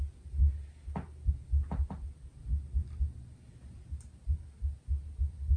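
Irregular soft low thumps, several close together at times. There are three sharper taps between about one and two seconds in, and a couple of faint high ticks later on.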